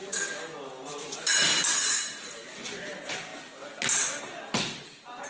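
Épée blades striking together and feet stamping on the fencing piste: a few separate sharp knocks, some with a short metallic ring, the loudest a little after three and a half seconds in.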